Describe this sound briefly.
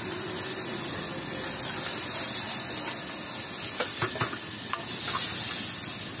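Vegetables sizzling in hot oil in a steel wok, with a steel ladle stirring and knocking sharply against the wok every so often.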